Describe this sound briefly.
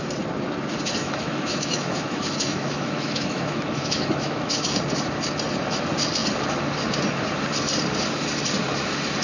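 New Holland T5060 tractor engine running under load while pulling a Massey Ferguson 124 small square baler, with the baler's mechanism clattering and clicking as it picks up and packs straw.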